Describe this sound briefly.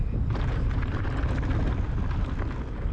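Mountain bike descending a loose rocky trail: tyres crunching over stones and the bike rattling with many small knocks, under a steady rumble of wind on the camera microphone.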